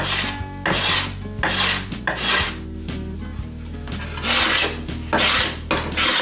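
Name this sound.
hand sanding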